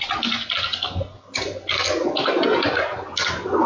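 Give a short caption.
Computer keyboard being typed on.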